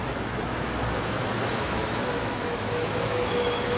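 Steady low background rumble, like distant traffic, with a faint held tone coming in over the second half.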